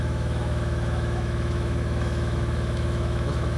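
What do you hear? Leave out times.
An engine idling steadily, with an even low throb.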